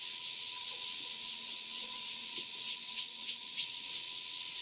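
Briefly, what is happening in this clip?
A steady high test-tone beep.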